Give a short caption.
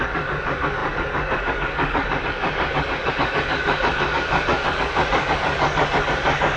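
Steam locomotive working a train towards the listener, its exhaust beats and running sound growing steadily louder.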